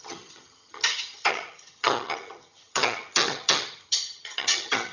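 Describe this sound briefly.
Hand tools and small metal parts clinking, knocking and rattling irregularly as nuts are fitted on a motorcycle.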